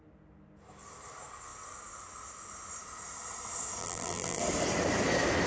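Two coupled red SBB locomotives running toward the listener on a curved line, their wheel and rail noise coming in about a second in and growing steadily louder as they near, with a thin high squeal from the wheels rising near the end.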